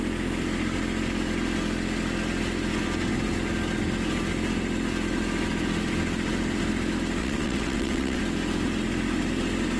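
Kubota B2501 compact tractor's three-cylinder diesel engine running steadily as the tractor drives across a field, heard close up from the driver's seat.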